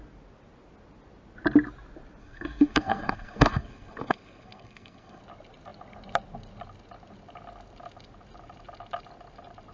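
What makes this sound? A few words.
water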